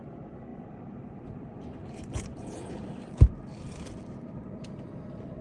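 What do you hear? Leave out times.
Light scraping and rattling from comic books being handled in their storage boxes.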